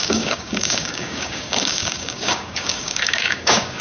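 Hands squeezing and pressing a pink slime, making short crackly popping sounds in an irregular run.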